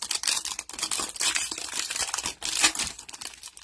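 Plastic-foil wrapper of a Donruss Optic football card pack crinkling and tearing as gloved hands rip it open: a dense run of sharp crackles.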